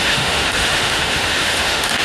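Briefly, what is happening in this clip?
A shallow rocky stream running steadily.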